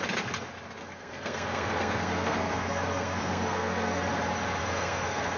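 A steady engine-like hum, as of a motor idling, with a short dip in level about half a second in.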